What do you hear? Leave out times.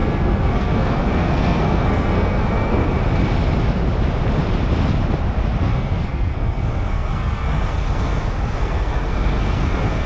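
Steady low road and wind rumble from a car driving along.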